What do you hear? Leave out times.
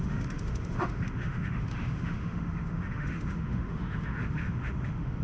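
Mallard hen and her nearly grown ducklings quacking as they feed, with many short scattered clicks and calls over a steady low rumble.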